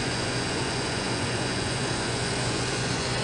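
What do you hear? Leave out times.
Steady electrical hum and hiss from the running ultrasonic test setup.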